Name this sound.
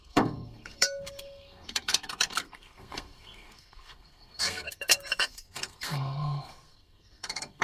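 spray can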